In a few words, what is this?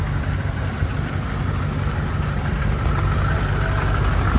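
diesel engine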